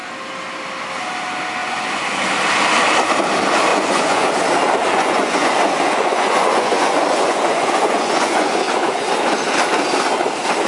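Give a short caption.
Express passenger train hauled by a CC 206 diesel-electric locomotive passing at speed.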